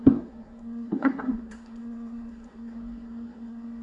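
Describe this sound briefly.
Hand injector and aluminum bait mold knocking together in a handful of sharp clicks.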